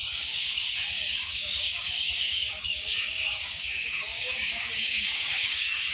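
Steady, dense high-pitched insect chorus from the forest trees, a continuous shrill hiss.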